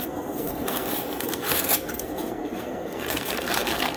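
Clear plastic liner bag crinkling and rustling as it is pulled open inside a cardboard shipping box, in a few short bursts, the loudest a little before two seconds in.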